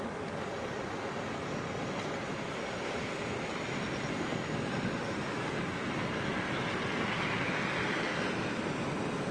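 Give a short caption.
Steady road and tyre noise of a car driving along a city street, with light traffic.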